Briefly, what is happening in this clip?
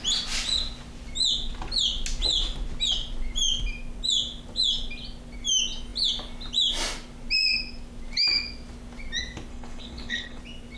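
Quail chicks peeping.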